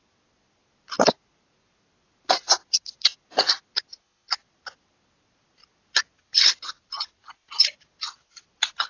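Small plastic makeup cases and tools being handled, giving a string of short, irregular clicks and taps in little clusters with silences between.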